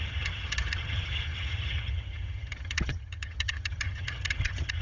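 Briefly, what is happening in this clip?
Mountain bike riding down a dirt downhill trail, heard from a helmet-mounted camera: tyres rolling and hissing over dirt and gravel.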